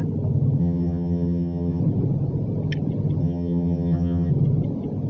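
Twin-engine piston aircraft droning steadily in flight. The engines are the radials of a Grumman Goose amphibian. A faint, quick ticking comes in about two and a half seconds in and lasts a couple of seconds, fitting a pocket watch.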